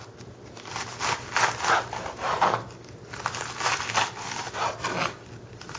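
Large kitchen knife slicing crisp iceberg lettuce into thin strips, each stroke a crunchy cut ending on a plastic cutting board. The cuts come in a quick run, about two or three a second, with a short pause a little past halfway.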